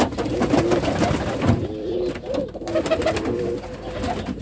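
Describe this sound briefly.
A loft full of domestic Ödemiş dolapçı pigeons cooing continuously, many birds overlapping, with occasional wing flaps, in a small enclosed loft.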